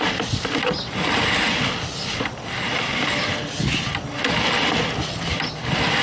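Sewer inspection camera's push cable being pulled back out of the pipe by hand: a scraping, hissing run of noise broken by scattered clicks and knocks, with a sharp knock about four and a half seconds in.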